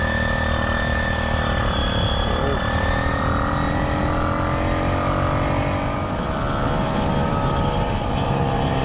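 Small 49cc Motoped motorized-bicycle engine running under way, its note climbing slowly and then holding steady.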